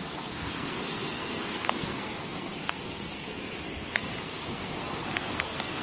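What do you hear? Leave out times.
Steady rushing roar of a rain-swollen hill stream in flood, churning over rocks, with a few faint ticks scattered through it.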